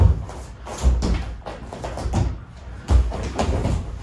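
Dull thuds and scuffing of wrestlers' feet, knees and bodies moving on foam wrestling mats during a single-leg drill: several separate thumps, one just after the start, one about a second in, and two about three seconds in.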